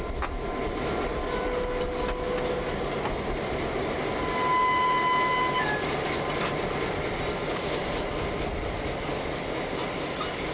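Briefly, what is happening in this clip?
Diesel switcher locomotive moving a train slowly.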